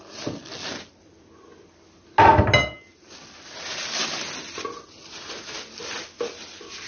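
Cling film rustling and crinkling as it is peeled off a set chocolate mosaic cake, with a dish set down hard about two and a half seconds in, a loud clink that rings briefly.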